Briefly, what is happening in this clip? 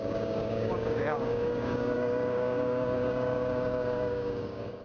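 Yamaha XJ6 inline-four motorcycle engine running steadily under way, with wind noise on the microphone.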